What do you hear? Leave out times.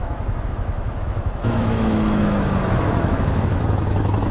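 Motorcycle engine running at low speed, heard from the rider's seat as a steady low rumble.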